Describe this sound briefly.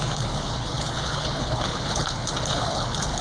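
A burning house crackling: sharp cracks and pops over a steady rushing noise.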